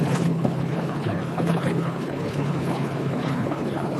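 Motorboat outboard engine running with a steady low hum, with water washing past the hull.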